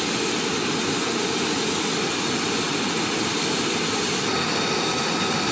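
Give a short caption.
F-35A Lightning II's F135 turbofan engine idling on the ground with a steady high whine over a rushing roar; the engine is kept running while the jet takes on fuel in a hot pit refueling.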